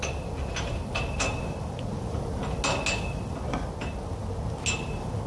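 Metal clicking and clinking of a wrench tightening a bolt on a steel clamp on a galvanized greenhouse post: about eight irregular sharp ticks, some ringing briefly, the loudest a little past two and a half seconds in.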